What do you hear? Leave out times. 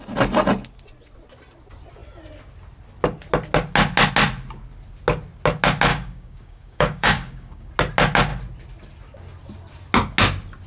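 Hand sawing into a wooden board with a narrow-bladed wooden frame saw.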